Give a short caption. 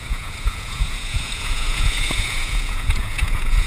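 Mountain bike riding down a loose, rocky trail: steady wind rumble on the microphone, tyres crunching over stones, and frequent sharp rattles and knocks from the bike.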